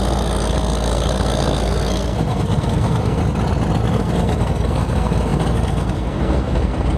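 Powerboat engines running at low speed, a steady deep engine sound that changes character about two and a half seconds in as a different boat passes.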